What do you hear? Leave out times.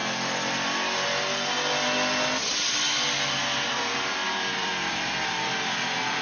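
Turbocharged engine of an engine-swapped Porsche 944 running on a rolling-road dyno, revving up and down again and again.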